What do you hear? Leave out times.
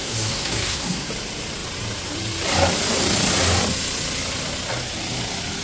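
A self-service car wash's high-pressure spray wand hissing as water is sprayed onto a car, over a steady low hum.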